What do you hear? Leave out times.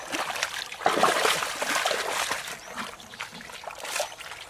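Water splashing and sloshing as bare feet wade through a shallow mud puddle, in uneven bursts.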